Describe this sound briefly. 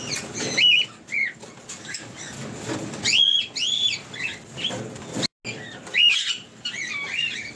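A flock of lovebirds, among them yellow-collared masked lovebirds, chattering in an aviary: a busy stream of short, high-pitched chirps and squeaks overlapping one another, with wings flapping now and then as birds fly on and off the perch.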